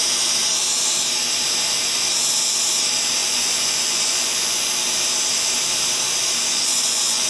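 Hot air rework station blowing a steady hiss of hot air onto the NB7N HDMI chip of an Xbox Series X motherboard, heating the board until the unleaded solder under the chip melts so the chip can be lifted off.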